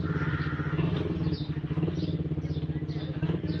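Baby otter calling with short, high chirps, about two a second, over a steady low mechanical drone.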